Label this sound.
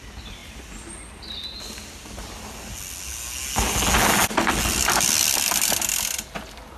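mountain bike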